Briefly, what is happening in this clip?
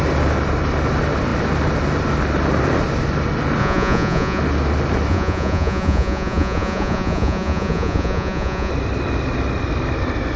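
Triumph Sprint GT motorcycle's three-cylinder engine running at a steady cruise.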